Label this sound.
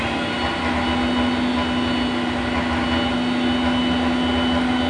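mixer grinder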